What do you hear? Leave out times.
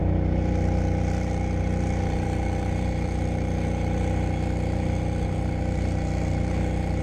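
Brush fire truck's engine running with a steady, even note, heard close from a camera mounted on the truck.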